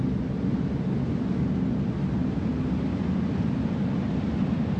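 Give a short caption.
Passenger ferry's engines droning steadily under a constant hiss of wind and rushing wake water.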